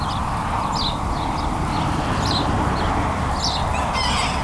This is the sound of the enthusiastic sheepdogs herding the sheep at Burland Croft Trail. At different points in the recording you can hear the wind, the traffic on the road close by, and the low thunder of a lot of hooves moving in Unison across a field. You can also hear Tommy Isbister shouting commands to the dogs, and talking to me (some distance from the microphones) about the process of training sheep dogs. Although you can't hear what we're saying so clearly, I love the texture of chatting in this recording, because it reminds me of a lovely time, visiting with two amazing people. Tommy and Mary have been running the Burland Croft Trail since 1976, working and developing their crofts in a traditional way. Their main aim is to maintain native Shetland breeds of animals, poultry and crops, and to work with these animals and the environment in the tried-and-tested way that have sustained countless generations of Shetlanders in the past.